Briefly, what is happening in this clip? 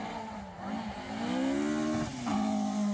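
Rally cars passing one after another at speed on a gravel forest stage, their engines revving up and falling away over and over through gear changes and lifts. The sound breaks off abruptly several times between cars.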